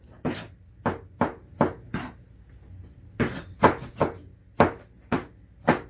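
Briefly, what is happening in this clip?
Kitchen knife chopping tomatoes and green onions on a wooden cutting board: sharp knocks, sometimes in fast runs, with pauses between.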